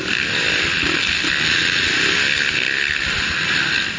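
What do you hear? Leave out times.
Racing quad (ATV) engine running hard on a dirt and mud cross-country track, its pitch rising and falling over and over with throttle and gear changes, heard close up from the rider's helmet camera along with rattling and clatter from the rough ride.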